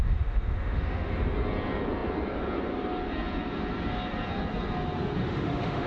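Jet engines of a four-engine Airbus A340 airliner at takeoff thrust as it climbs out overhead: a steady, loud rushing noise with a faint high whine.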